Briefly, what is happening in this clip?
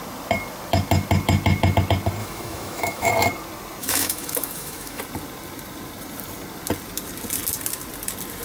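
Small bench-tool work on a plastic model part.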